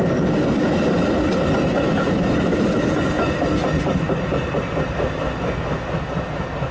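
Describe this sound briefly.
A grade-crossing bell rings steadily while a diesel locomotive approaches.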